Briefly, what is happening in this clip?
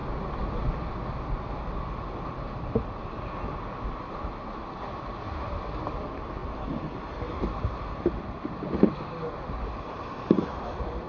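Steady hiss of heavy rain on a wet street.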